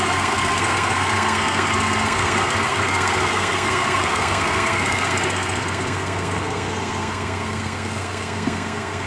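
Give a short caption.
Hitachi hydraulic excavator working, its diesel engine running steadily under a high hydraulic whine.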